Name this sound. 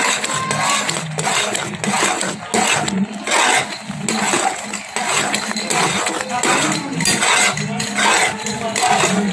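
spoon stirring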